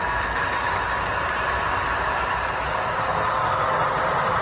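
HO-scale model coal train running: a steady rumble of hopper cars rolling along the track, growing louder about three and a half seconds in.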